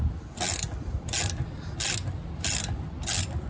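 Socket ratchet worked back and forth in short strokes, its pawl clicking in a brief run on each back-swing, about one and a half times a second. It is driving an M8 bolt into the threaded jacking hole of a Suzuki Jimny front brake rotor to push the rust-stuck rotor off its hub.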